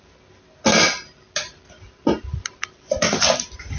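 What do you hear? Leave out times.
Stainless steel containers of a Cello tiffin lunch box clinking and knocking against each other as they are handled.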